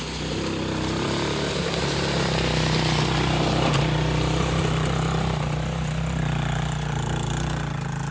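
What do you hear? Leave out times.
Small single-cylinder four-stroke engines of two KXD 125 cc ATVs running under throttle, one after the other.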